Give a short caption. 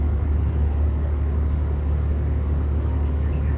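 A steady low hum.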